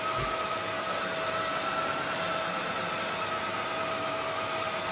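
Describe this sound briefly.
Kärcher FC 5 hard-floor cleaner running as it is pushed over tiles: a steady motor whine over a rushing hiss, the higher note wavering slightly as the machine moves.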